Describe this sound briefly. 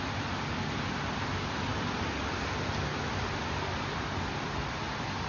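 Steady city street traffic in the rain: a low hum of passing car engines under an even hiss of tyres on wet road.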